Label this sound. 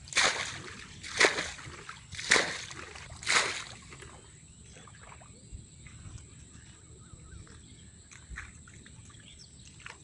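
water splashing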